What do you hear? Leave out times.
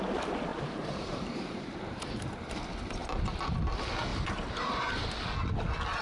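Wind buffeting the microphone over the wash of sea water along the shore.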